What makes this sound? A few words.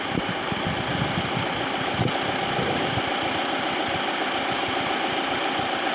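wind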